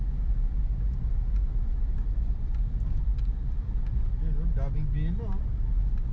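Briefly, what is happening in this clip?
Car cabin noise while driving: a steady low rumble of engine and tyres on the road.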